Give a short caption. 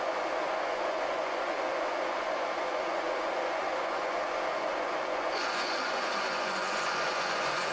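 A few clicks and a clunk as the manual lathe's levers are set.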